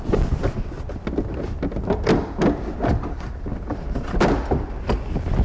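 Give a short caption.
A plastic interior trim cover in a C5 Corvette's rear cargo area being worked off its two clips by hand, giving irregular clicks, knocks and creaks of hard plastic over a steady low rumble.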